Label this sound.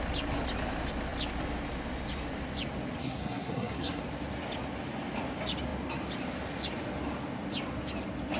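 birds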